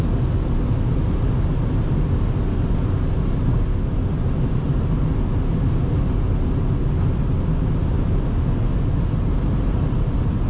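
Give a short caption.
In-cabin sound of a BMW X5 (E70) with its 3.0-litre straight-six diesel cruising at about 200–220 km/h: a steady, even drone of engine, tyres and wind that holds unchanged.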